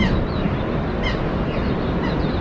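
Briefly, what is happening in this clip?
Birds calling.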